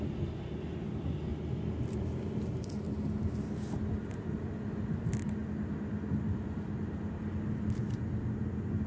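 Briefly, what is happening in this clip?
Engine and road noise heard inside a moving car's cabin.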